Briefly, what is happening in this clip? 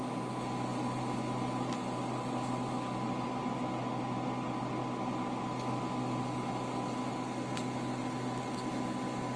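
Steady cabin drone of a Boeing 747-436 in flight, its Rolls-Royce RB211-524H turbofans and the rushing air heard from inside the cabin beside the wing. A low hum and a thin, steady whine run unchanged under the noise, with a couple of faint ticks.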